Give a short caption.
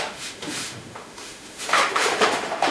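Small parts clicking and rattling as they are handled and picked from a plastic parts bin.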